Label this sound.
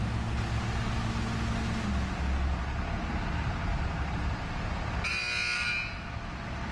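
car wash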